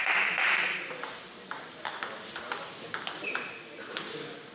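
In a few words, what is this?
table tennis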